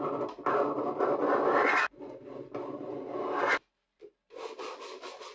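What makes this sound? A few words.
body filler spreader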